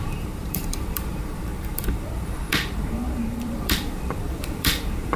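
A handful of sharp clicks, the loudest a little after four and a half seconds in, as a small motor inside a disassembled laptop hard drive is prised at with hand tools; the motor is stuck very tight.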